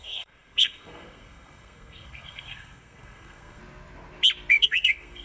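Red-whiskered bulbul singing: a few short, sharp notes near the start, then a quick burst of several loud notes about four seconds in.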